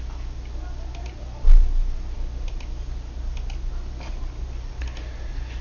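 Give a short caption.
Computer mouse clicks.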